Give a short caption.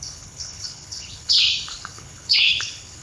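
Wild birds calling in forest.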